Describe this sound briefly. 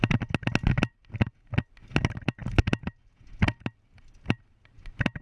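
2014 Devinci Jackson RC mountain bike ridden over dirt and wooden plank features.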